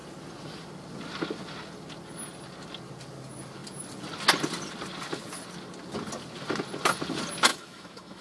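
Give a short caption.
Off-road vehicle's engine running steadily at low trail speed, heard from inside the cab.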